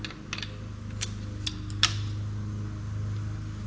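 About five sharp metal clicks in the first two seconds, the last and loudest just after two seconds in: a 17 mm wrench knocking against the nut and cap on a motorcycle fork's damper rod as they are jammed against each other. A steady low hum runs underneath throughout.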